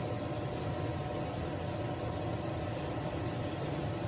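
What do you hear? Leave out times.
CNC cutting machine running as it cuts and engraves numbered wooden tags.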